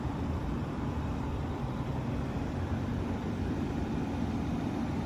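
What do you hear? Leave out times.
Motor-vehicle engine and traffic noise in the open air.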